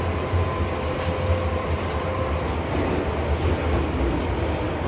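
Inside an MTR Island Line M-Train subway car running between stations: a steady low rumble of the wheels on the rails, with a faint steady whine that fades out about halfway through.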